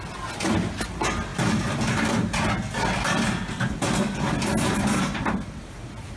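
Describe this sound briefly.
Stainless wire smoker racks clinking and scraping against each other and the metal box of a Big Chief smoker as they are lowered in.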